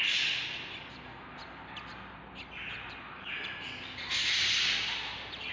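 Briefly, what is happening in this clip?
Budgerigar hen and her days-old chicks calling.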